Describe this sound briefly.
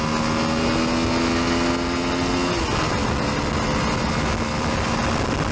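Aprilia RX125 single-cylinder engine accelerating hard through the gears.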